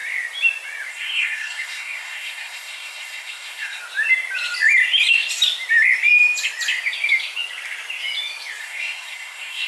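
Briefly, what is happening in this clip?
Birds chirping in three busy bouts of many short, overlapping calls, with quieter pauses between them.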